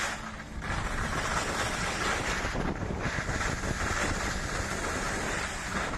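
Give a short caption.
Skis hissing and scraping over a groomed piste during a downhill run, with wind rushing over the microphone.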